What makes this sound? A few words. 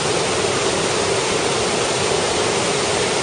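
creek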